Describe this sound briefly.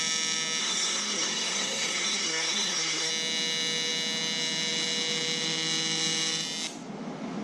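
TIG welding arc buzzing steadily on aluminum diamond plate: the rough electric buzz of AC TIG on aluminum.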